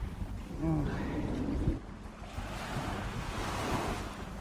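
Sea waves washing onto a beach, swelling and easing, with wind buffeting the microphone.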